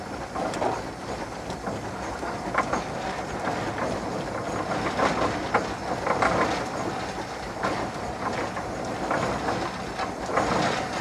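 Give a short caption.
Steam traction engine running as it drives slowly forward: a steady mechanical clatter of its gearing and steel lugged wheels, with many irregular knocks.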